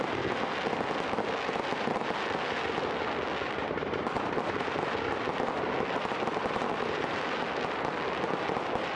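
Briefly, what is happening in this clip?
Professional aerial fireworks display: a dense, continuous barrage of shell bursts and crackling.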